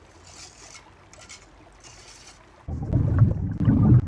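A steel trowel scrapes mortar against brick in three short strokes. About three seconds in, a loud low rumble takes over and is the loudest sound.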